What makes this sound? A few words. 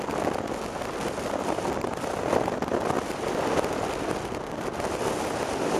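vehicle wind noise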